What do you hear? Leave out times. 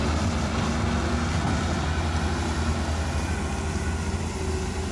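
Heavy diesel machinery at work: the TCM 50B wheel loader's engine runs with a steady low drone, its pitch rising and falling as the machine loads, with other heavy diesel engines running alongside.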